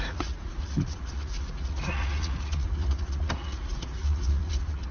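Scattered light clicks and small knocks of a screw being undone and parts handled at a car's ignition key cylinder, over a low steady rumble. A short scraping sound comes about two seconds in, and a sharper click near three and a half seconds.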